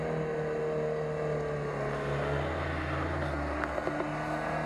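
Off-road 4x4 engine running steadily under load while pulling a stuck vehicle out on a taut cable, with a thin whine that slowly falls in pitch over it.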